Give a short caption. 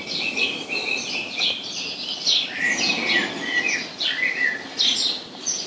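Small birds chirping and singing, a busy run of short, quick high notes, heard faintly.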